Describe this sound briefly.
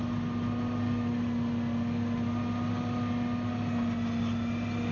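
Motor grader's diesel engine running steadily under load as its blade grades soil.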